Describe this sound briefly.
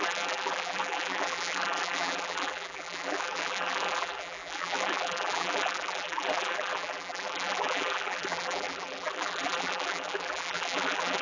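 Small wind-driven waves washing onto a sandy lakeshore.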